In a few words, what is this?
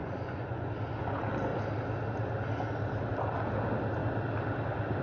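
engine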